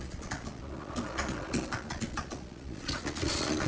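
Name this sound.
pen on paper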